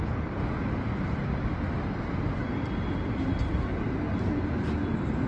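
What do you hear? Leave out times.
Street traffic.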